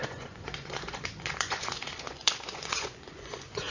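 Soft plastic penny sleeves crinkling as trading cards are slid into them: a run of small irregular crackles and rustles, with one sharper click about two and a half seconds in.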